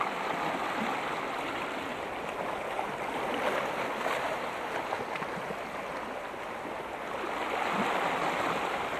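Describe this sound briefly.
Sea waves washing against a rocky shore.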